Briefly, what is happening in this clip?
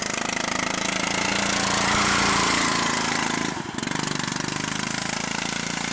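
Riding lawn mower engine running hard, its pitch rising and falling as it speeds up and eases off.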